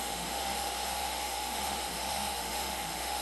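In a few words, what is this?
chainsaw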